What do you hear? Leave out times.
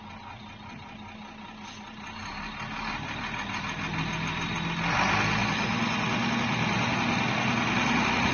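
Howo 6x4 tipper truck's diesel engine idling.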